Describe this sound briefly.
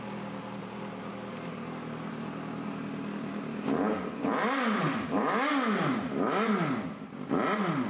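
Suzuki GSR 750's inline-four engine idling steadily.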